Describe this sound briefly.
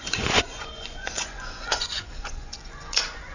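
Close-miked eating sounds: mouth sounds of chewing, with several sharp clicks and knocks as a glass cup of chocolate dessert is picked up from the table.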